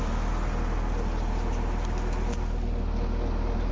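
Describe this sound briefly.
Motor grader's diesel engine running steadily under load while its moldboard scrapes through gravel, with a few sharp clicks of stones.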